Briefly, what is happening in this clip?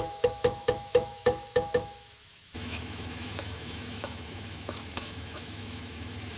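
Stir-frying in a metal wok: hot oil sizzling.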